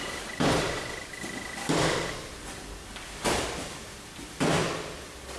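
Four straight punches in boxing gloves landing on a tight double guard held passively with tense arms, each a sharp padded smack with a short echo, a little over a second apart.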